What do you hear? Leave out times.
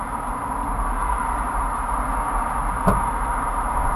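Steady motorway traffic noise heard from inside a car stopped in traffic, with other vehicles passing alongside and a few short, sharp clicks.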